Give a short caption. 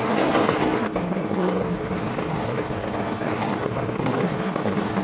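Escort GT/x and headered Mustang GT racing side by side, heard from inside one of the cars. An engine at full throttle climbs in pitch and drops at gear changes.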